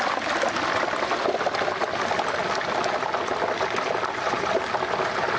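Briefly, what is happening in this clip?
Hot oil in a turkey fryer pot bubbling and sizzling hard as a whole turkey is lowered slowly into it, a loud, steady seething.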